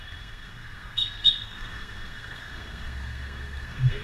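Steady low rumble of a vehicle rolling along a lane, the ride's engine, road and wind noise. Two short, high chirps sound close together just over a second in.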